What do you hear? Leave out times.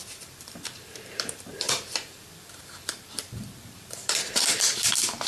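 A small paper seed packet being handled and torn open by hand: several spells of crisp paper rustling and crinkling.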